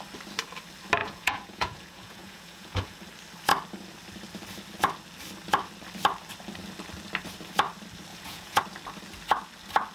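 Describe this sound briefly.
Chef's knife slicing cucumber on a wooden cutting board.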